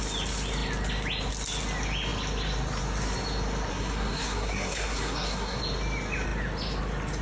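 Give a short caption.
Forest ambience: scattered short bird chirps and whistles over a steady low background noise.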